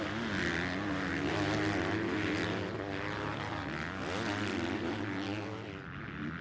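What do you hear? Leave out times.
Several motocross bikes' engines revving hard through a dirt-track corner, their pitch repeatedly rising and falling as riders accelerate, shift and back off one after another.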